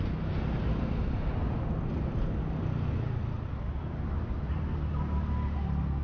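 Motor scooter riding along a town road: the steady drone of its small engine under loud road and wind rush, with traffic around.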